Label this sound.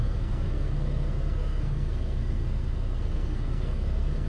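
UTV engine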